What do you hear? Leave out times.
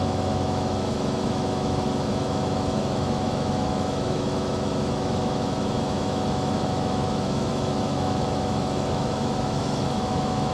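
Small piston-engine airplane's engine and propeller running with a steady drone, heard inside the cabin during a climb.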